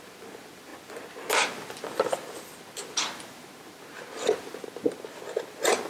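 Scissors cutting the packing tape on a product box: a scattered series of short snips and scrapes, the sharpest about one and a half seconds in.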